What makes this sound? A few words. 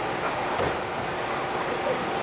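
dough slap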